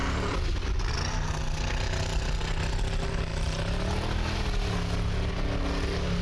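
Formula Offroad buggy engine revving hard under load as it climbs, its pitch rising and falling several times, with a sharp rise and drop near the end.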